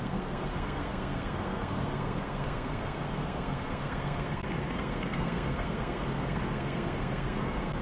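Steady low rumble of distant city traffic, with a few faint light ticks around the middle.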